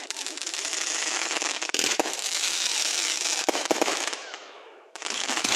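Aerial fireworks bursting overhead: a dense rush of small pops with sharp bangs about two seconds in and again around four seconds. The noise dies away, then a fresh loud burst starts suddenly near the end.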